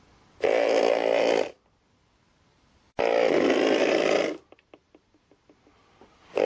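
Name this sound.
robot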